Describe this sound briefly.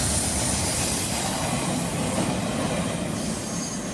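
Double-stack intermodal container cars rolling past on a curve, a steady rumble with thin high wheel squeal from flanges against the curved rail.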